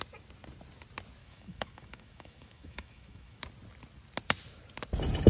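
Wood fire crackling in a fire pit: sparse, irregular sharp pops over a quiet background. Near the end it cuts to wind noise on the microphone and a loud thump.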